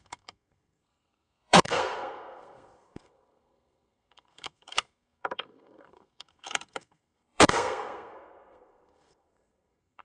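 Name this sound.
rifle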